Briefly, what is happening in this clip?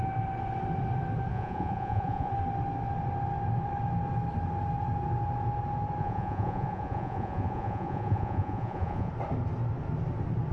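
Berlin S-Bahn class 485 electric train heard from inside the car, over a steady low rumble of the running gear. Its drive whine climbs slowly and steadily in pitch as the train picks up speed.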